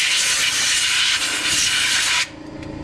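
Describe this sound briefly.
Compressed-air blowgun blasting brake dust off a truck's rear wheel hub.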